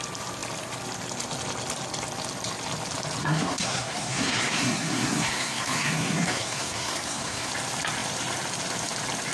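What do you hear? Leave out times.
Beef simmering in its marinade sauce in a frying pan: a steady hiss of sizzling and bubbling. A few sharp knocks stand out.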